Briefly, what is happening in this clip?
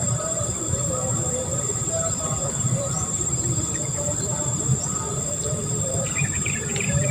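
Steady high-pitched insect drone, cricket-like, over faint outdoor ambience.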